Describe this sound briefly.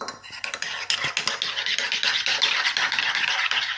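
A metal spoon stirring milky coffee in a ceramic mug, scraping and clinking quickly against the sides.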